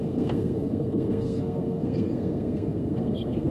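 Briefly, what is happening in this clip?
Car engine and road noise heard from inside the cabin while driving: a steady low hum with a constant drone and scattered small clicks and rattles.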